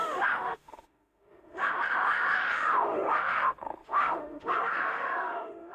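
A dog growling in rough, rasping spells of a second or two, after a sudden dead-silent gap about half a second in.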